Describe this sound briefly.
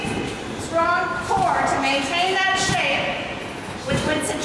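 Talking, broken by a few short dull thuds of gymnasts landing on gym mats.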